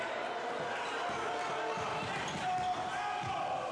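Basketball dribbled on a hardwood gym floor, a few bounces in the second half, with short sneaker squeaks, over steady crowd chatter and shouting in the gym.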